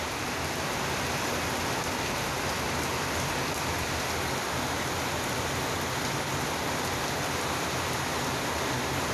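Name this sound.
rain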